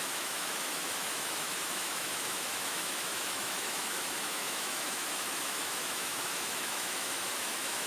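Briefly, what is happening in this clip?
Wide waterfall pouring over a rock ledge into a pool: a steady, even rush of falling water. A thin, steady high tone runs above it.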